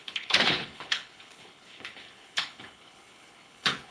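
A storm door and a house entry door being opened and shut: a loud clatter about half a second in, then separate sharp knocks and latch clicks, two of them close together near the end.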